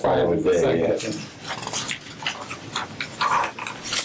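Speech: voices talking at a meeting table, low and partly overlapping, with papers being handled and turned.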